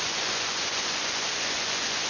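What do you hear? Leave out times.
Steady, even hiss of recording noise that does not change throughout, with no distinct sounds in it.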